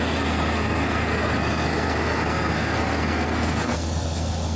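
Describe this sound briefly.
Combine harvester running steadily while cutting wheat: a continuous low engine drone with the noise of its working machinery.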